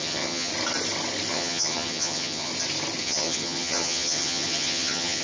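Potato wedges and onion sizzling in oil in a steel kadai, with a spatula scraping and knocking against the pan now and then as they are stirred.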